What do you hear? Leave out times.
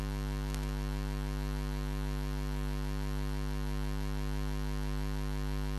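Steady electrical mains hum, a low buzz with many overtones that never changes.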